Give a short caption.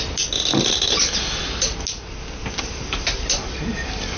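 Mahjong tiles clacking as players draw and discard them on a felt-topped table: a scattered series of sharp clicks.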